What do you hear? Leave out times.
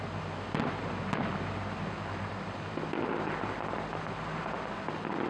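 Fireworks display: aerial shells bursting in a long series of sharp bangs, with crackling between them.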